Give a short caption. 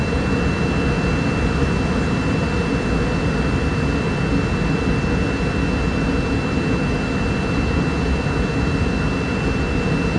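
Cabin noise inside a McDonnell Douglas MD-80 descending on approach: a steady low roar of airflow and its rear-mounted Pratt & Whitney JT8D turbofans, with a thin, steady high whine over it.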